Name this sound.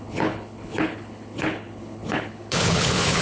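frying pan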